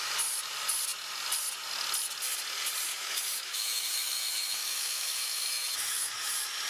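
Electric angle grinder running steadily with an abrasive disc against the steel backing plate of a 1965 Ford Falcon front drum brake, grinding the metal and throwing sparks. It has a steady high whine over the grinding noise.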